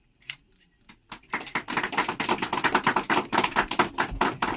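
A crowd of guests applauding, starting about one and a half seconds in and carrying on as dense, steady clapping.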